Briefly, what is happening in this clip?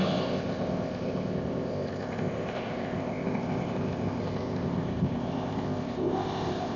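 An engine running steadily at one pitch.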